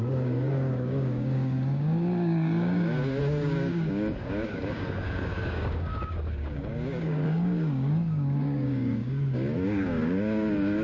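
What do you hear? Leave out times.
Dirt bike engine running under way, its pitch rising and falling again and again as the throttle is opened and closed.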